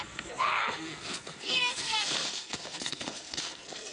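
Two loud shouted calls of encouragement, one at the start and one about one and a half seconds in, over sharp clicks of ski poles planting on hard-packed snow as skiers skate in.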